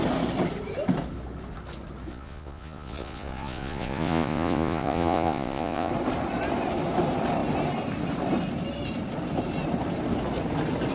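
Children's voices calling and chattering over the rumble of plastic ride-on toy car wheels rolling across concrete.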